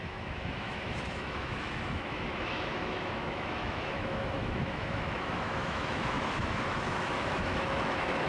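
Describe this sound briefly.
Jet airliner engines running at the airport.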